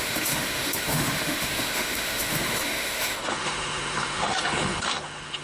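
Light clicks and knocks of an adjustable tension curtain rod and a projector screen being handled and fitted into place, over a steady low hum. Two sharper clicks come about four and a half seconds in.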